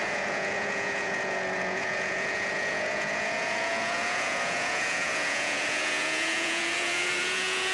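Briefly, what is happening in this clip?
Racing sportbike engine heard from on board, running hard at high revs.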